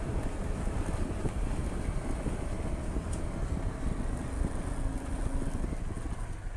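Motorcycle engine running in second gear as the bike slows from about 40 to 23 km/h, with wind rumbling on the microphone.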